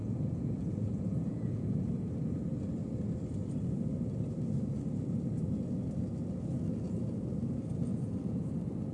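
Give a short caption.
Steady low rumble of the jet engines and rushing air, heard inside the cabin of an Airbus A321 airliner in flight shortly after takeoff.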